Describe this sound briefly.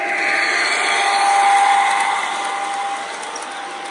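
G-scale model diesel locomotive and train running along garden railroad track.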